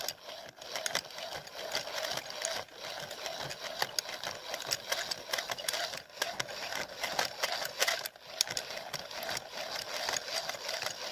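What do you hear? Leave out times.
Improvised turning rig running, a metal sleeve spinning against a cutting tool that shaves it down: a steady motor drone with rapid, fine scraping chatter from the cut.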